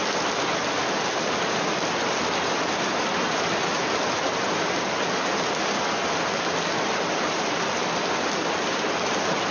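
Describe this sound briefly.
Heavy rain falling steadily on a roof, an even, dense hiss.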